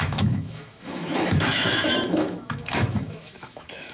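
Washing machine being loaded: thuds and knocks of its door, with a rustling scrape in the middle and a sharp knock near the end.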